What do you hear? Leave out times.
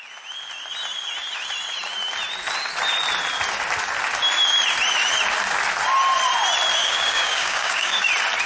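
A crowd applauding, with shrill wavering cries rising and falling above the clapping.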